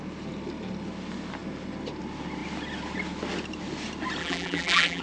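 Honda outboard motor idling steadily, with a brief burst of rushing noise about four and a half seconds in.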